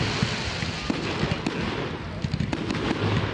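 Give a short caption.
Aerial fireworks bursting one after another: a run of sharp bangs over a steady crackle.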